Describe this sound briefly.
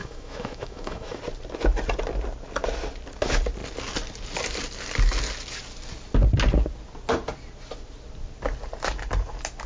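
Cellophane shrink-wrap on sealed trading-card boxes crinkling and tearing as it is slit with a knife and peeled off by hand, among scattered sharp clicks and knocks of cardboard boxes being handled.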